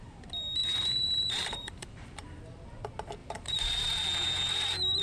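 Small electric screwdriver with a hex bit running bolts into a motorcycle brake disc: a high steady whine in two spells, the second starting about halfway through, with a few sharp metal clicks between them as the bit seats on the bolt heads.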